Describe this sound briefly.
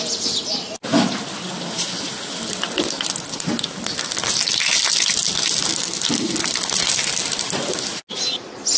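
Small birds chirping on and off throughout.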